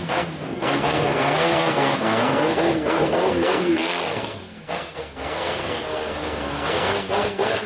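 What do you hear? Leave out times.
Twin-turbo four-rotor rotary engine in a Nissan Silvia S15 revving again and again, its pitch rising and falling, with sharp pops and crackles from the exhaust.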